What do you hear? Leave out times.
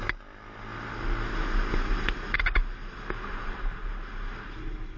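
A Honda CT110 postie bike's single-cylinder four-stroke engine running under way on a dirt track, mixed with wind buffeting on the camera microphone.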